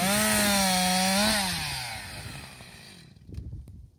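Husqvarna 346 XP two-stroke chainsaw running at full throttle in a steady high whine for about a second and a half, then the revs slide down and the engine note fades out about three seconds in.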